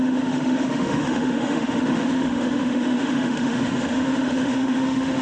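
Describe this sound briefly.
Column of tracked armoured vehicles, M113 carriers and M109 self-propelled howitzers, driving past in formation: a steady, loud diesel engine drone with no change in pace.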